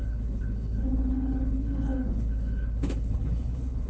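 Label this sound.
back-up alarm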